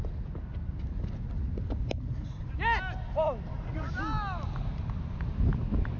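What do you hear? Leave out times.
Low wind rumble on a chest-mounted action camera's microphone.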